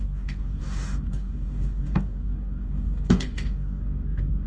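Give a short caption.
Small metal tools and parts clicking and scraping as a MacBook Pro is worked on.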